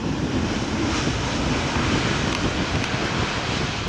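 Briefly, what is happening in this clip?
Jet engine noise from a Boeing 777-300ER's GE90 engines as the airliner rolls out on the runway just after touchdown, with its spoilers raised. A steady low rumble.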